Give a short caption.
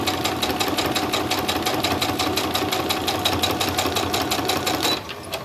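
Brother embroidery-and-sewing machine stitching steadily at a fast, even rate.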